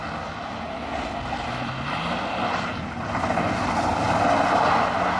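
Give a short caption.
BMW Z3 2.8's straight-six engine revving hard again and again as the car drifts, its tyres squealing.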